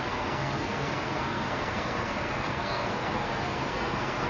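Steady low rumble of idling vehicle engines, with a faint hum that comes and goes.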